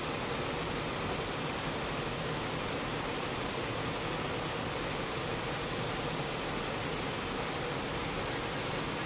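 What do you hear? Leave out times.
Steady, loud din of textile workshop machinery running without letup.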